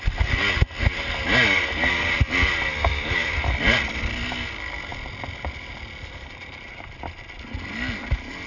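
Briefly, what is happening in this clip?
KTM enduro motorcycle engine being ridden, its pitch rising and falling with the throttle.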